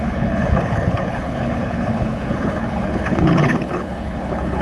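Jeep engine running at low speed as the Jeep crawls over rock, with a brief louder rush of noise about three and a half seconds in.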